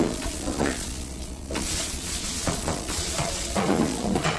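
Black plastic basin of a portable shampoo bowl and its rubber drain hose being handled and set about on a kitchen counter: scattered knocks and clatters over a steady hiss.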